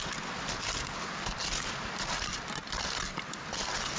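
A spade being driven into loose soil mixed with old dump rubbish, giving a run of irregular short scraping and crunching strokes.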